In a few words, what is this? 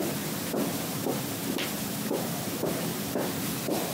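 knocks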